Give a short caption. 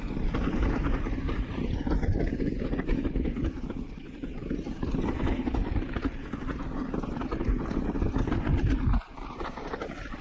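Electric mountain bike ridden down a rough enduro trail: a continuous rumble of wind on the camera microphone with tyre noise and rattling over the trail surface.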